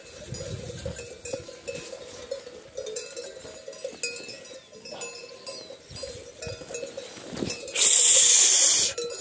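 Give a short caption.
Bells on a grazing flock of sheep and goats jingling continuously.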